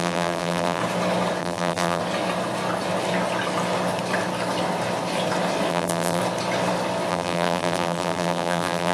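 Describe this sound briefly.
Newborn Ragdoll kittens nursing: soft, wet suckling clicks over a steady low hum.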